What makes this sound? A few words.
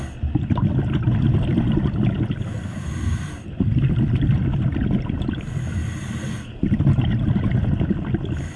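scuba breathing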